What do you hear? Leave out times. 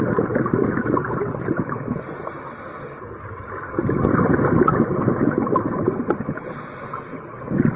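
Scuba diver breathing through a regulator underwater.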